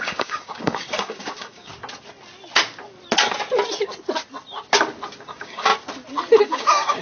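Domestic hens clucking, mixed with sharp knocks and clatter, the loudest two close together about three seconds in.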